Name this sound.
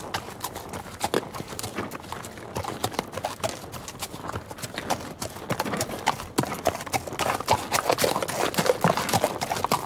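horse hooves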